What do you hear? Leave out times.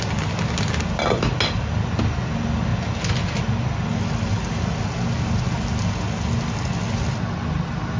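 Kitchen cooking sounds: a steady low rumble.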